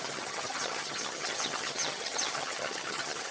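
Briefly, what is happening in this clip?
Forest ambience.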